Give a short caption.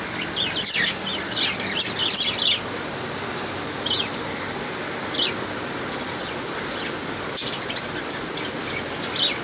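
Budgerigars chirping in short, scattered calls.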